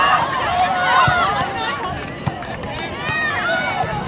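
Several high-pitched voices shouting at once from the sideline of a girls' soccer match, overlapping calls with no clear words.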